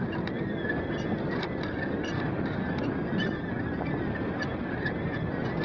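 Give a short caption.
Steady wind rushing over the microphone of a kite-suspended camera, with a thin wavering whistle running through it and scattered light clicks and rattles.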